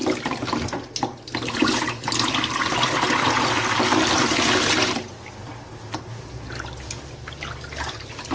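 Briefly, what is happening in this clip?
Sponge soaked in dish soap suds being squeezed by hand, squelching and crackling wetly.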